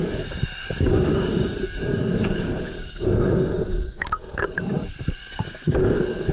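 Muffled underwater rumbling and gurgling in swells every second or so, heard through an underwater camera housing as the diver swims in and handles a speared fish, with a few sharp clicks about four seconds in.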